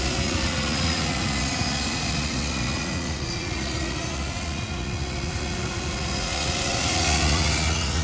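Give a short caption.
Gaui Hurricane 425 electric RC helicopter flying.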